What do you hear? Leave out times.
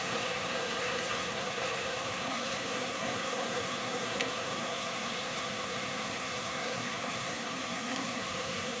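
Cruise ship MSC Grandiosa's propellers and machinery at slow speed, heard underwater through a hydrophone: a steady hum of several held tones, the strongest mid-pitched, over a hiss, with a few faint clicks.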